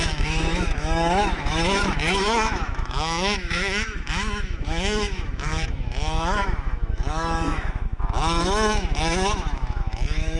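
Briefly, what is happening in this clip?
A large-scale FG RC buggy's 27cc two-stroke gas engine, fitted with a tuned pipe, revving up and down again and again as it is driven in throttle bursts.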